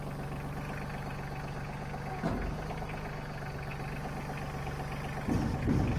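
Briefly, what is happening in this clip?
Kioti CK2610 compact tractor's three-cylinder diesel engine running steadily at low speed as the tractor creeps onto a steel flatbed trailer.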